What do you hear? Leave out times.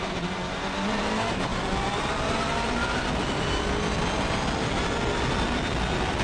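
Race car engine heard from inside the cockpit, accelerating hard through the gears.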